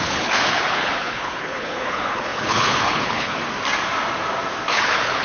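Hockey game in play: four sharp knocks and slams about a second apart, the hits of sticks and the ball or puck, over steady background noise with distant voices.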